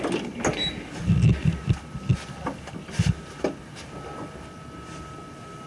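Muffled knocks, bumps and rubbing from a handheld camera being moved along a wall, with the loudest thumps bunched in the first half, then a quieter stretch with a faint steady hum.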